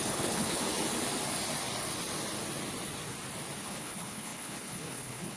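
A steady hiss from an HO-scale model train on the layout, starting suddenly and slowly fading.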